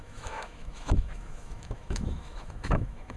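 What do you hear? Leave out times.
Handling noise from a hardback children's book held close to the microphone: a string of soft knocks and a brief paper rustle.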